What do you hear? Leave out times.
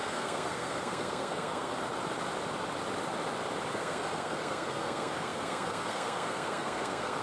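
Steady rush of sea surf breaking, an even continuous roar of water without pauses.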